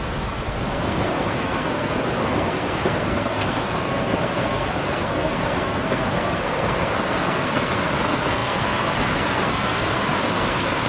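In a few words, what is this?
stream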